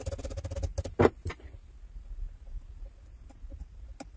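A small brush scrubbing fast along the edge of a phone screen clamped on a repair machine's stage, a quick run of scratchy clicks over a faint steady hum for about a second. Then two sharp knocks in quick succession, and a single light tap near the end.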